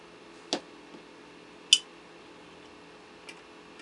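New metal bobbin case being fitted into the hook of a Consew 226 industrial sewing machine: a few scattered light clicks, the loudest about two seconds in.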